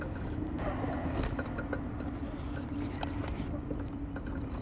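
Steady low rumble of a bicycle ride heard through a handlebar-mounted phone, with road and wind noise, a steady hum and scattered small rattles, amid street traffic.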